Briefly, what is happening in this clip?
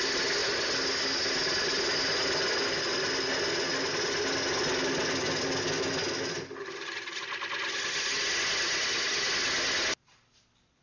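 Diamond parting tool cutting an expansion recess into the face of a spinning Jatoba (Brazilian cherry) blank on a wood lathe: a loud, steady cutting noise.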